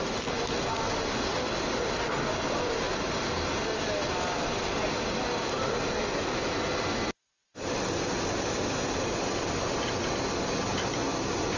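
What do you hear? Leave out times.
Steady hiss of factory room noise from running machinery and ventilation.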